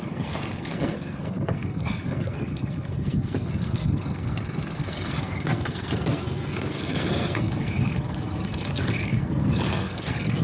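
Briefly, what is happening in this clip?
Steady sea and wind noise around a small wooden outrigger fishing boat, with a few sharp knocks on the boat.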